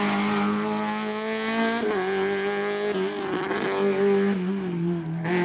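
A Peugeot 106 rally car's engine revving hard through a hairpin, its pitch climbing and then dropping sharply a few times as the car passes and pulls away.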